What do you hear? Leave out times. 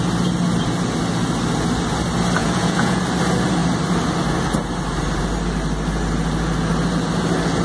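Truck's diesel engine and road noise droning steadily inside the cab while driving, with a strong low hum that does not change.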